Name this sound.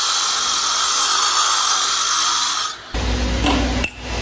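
angle grinder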